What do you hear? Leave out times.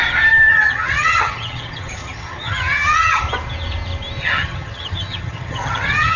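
Roosters crowing.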